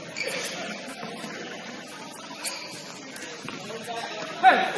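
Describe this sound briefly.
Futsal ball being kicked and passed on a wooden gym court.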